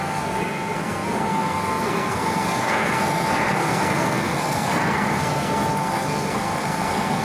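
Aluminum-plastic separating plant machinery running: steady machine noise with a constant high whine, and a few brief louder rushes about two and a half and four and a half seconds in.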